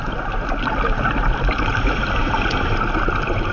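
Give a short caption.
Scuba regulator breathing heard underwater.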